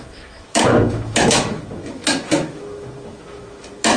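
Ratchet strap being cranked tight by hand, its ratchet clicking in a handful of sharp bursts about a second apart, with the strap under heavy tension.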